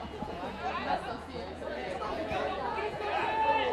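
Several people's voices calling out and chattering over one another, with a louder held call near the end.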